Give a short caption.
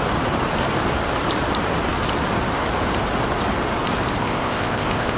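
Steady rain falling: a dense, even hiss with many small drop ticks scattered through it.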